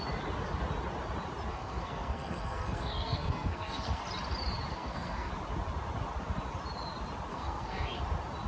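Low rumble of a Class 456 electric multiple unit fading slowly as it runs away into the distance. Short bird chirps come and go over it.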